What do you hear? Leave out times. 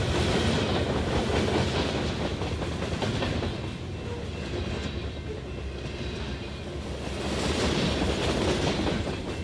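Freight train rolling past close by, its cars' steel wheels clattering over the rail joints in a steady run.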